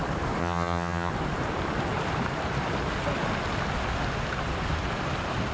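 Many jets of a large public fountain spraying and splashing down into its basin: a steady rush of falling water.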